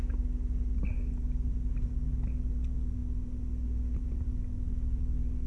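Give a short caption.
Steady low rumble with a constant hum.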